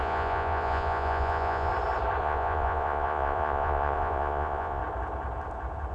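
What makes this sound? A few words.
hum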